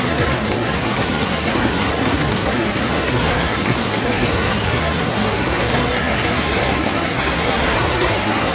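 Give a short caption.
Heavy rain pelting a car's windshield and roof, heard from inside the moving car as a steady dense hiss, with the car's tyre and engine noise running underneath.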